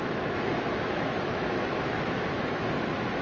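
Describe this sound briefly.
Niagara Falls heard close up in the spray: a loud, steady roar of falling water that does not change.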